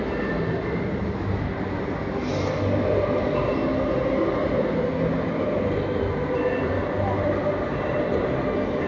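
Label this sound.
choir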